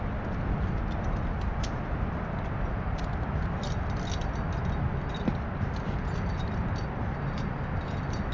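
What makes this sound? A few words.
climbing gear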